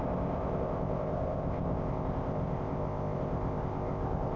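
Odakyu 1000 series electric train motor car (DeHa 1311) running, heard from inside the car: a steady rumble of wheels on rail with a low hum, and a motor whine slowly falling in pitch as the train slows.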